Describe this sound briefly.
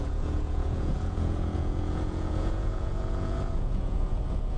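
Yamaha R15 V4 motorcycle's single-cylinder engine running under way, its pitch climbing and dropping as it accelerates and changes gear, with a heavy low rumble throughout.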